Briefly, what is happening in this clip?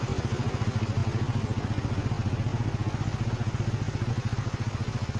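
Honda Super Cub's small single-cylinder four-stroke engine running steadily under way through shallow floodwater, with a constant rushing hiss over it.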